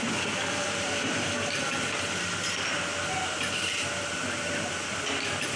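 Cable-making machinery running with a steady hiss and hum, and short hissing bursts of compressed air, as from pneumatic cylinders, about once a second.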